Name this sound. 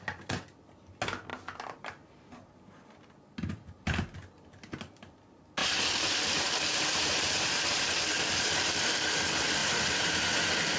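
hand blender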